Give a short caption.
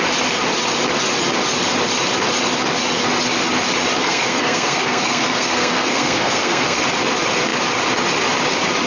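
EMS-UT70 automatic express mail envelope forming machine running at speed: a steady mechanical whir and clatter of rollers and feed mechanisms, with a fast, even ticking.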